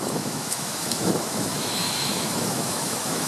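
Steady hiss of wind on the microphone with faint rustling, broken by a couple of soft low thumps.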